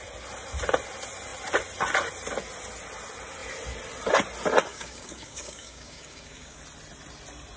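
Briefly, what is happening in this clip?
A dog splashing in the shallow water of a plastic paddling pool: a handful of short splashes.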